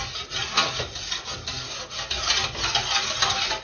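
Wire whisk stirring a roux-and-chicken-stock white sauce as it thickens in a stainless steel saucepan, the wires scraping and clicking against the metal in quick repeated strokes.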